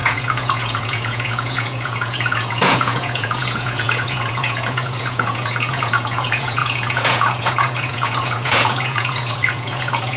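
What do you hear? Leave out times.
Water dripping into an aquarium.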